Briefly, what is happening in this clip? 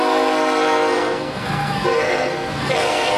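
A CSX freight train's diesel locomotive air horn sounds a series of long blasts with short breaks as the double-stack intermodal train passes close by. Under the horn the locomotive engines rumble and the wheels clatter on the rails.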